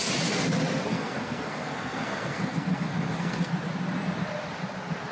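City street traffic: cars and vans driving past, with a steady low engine hum throughout. A brief, loud rush of noise comes right at the start.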